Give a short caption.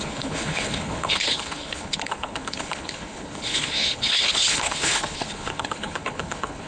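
Fingers working through wet, conditioner-coated long hair: a rapid crackle of small clicks and squelches.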